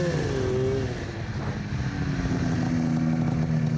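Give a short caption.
Arctic Cat F7 snowmobile's two-stroke engine, with a D&D pipe and Jaws can, running under throttle while riding.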